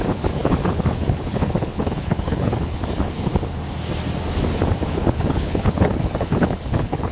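Wind buffeting the microphone aboard a small ferry under way, over the rush of water from its wake and a steady low engine drone.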